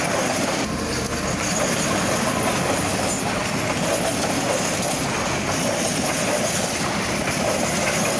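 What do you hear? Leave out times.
Diesel locomotive horn sounding two blasts.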